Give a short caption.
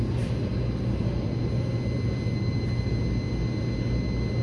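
A steady low hum with thin, steady high tones over it, unchanging and with no distinct events.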